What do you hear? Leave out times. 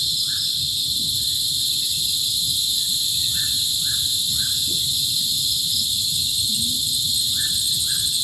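Steady, dense chorus of crickets and cicadas.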